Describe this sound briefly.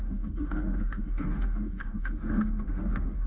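Water rushing and slapping against the hull of a small sailing dinghy under way, with steady wind buffeting on the microphone.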